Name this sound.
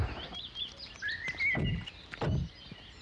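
mud spray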